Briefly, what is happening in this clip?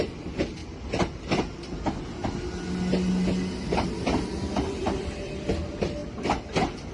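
Southern Class 455 electric multiple unit moving off along a platform: a steady low rumble with the wheels clicking over rail joints, the clicks coming quicker as the train gathers speed.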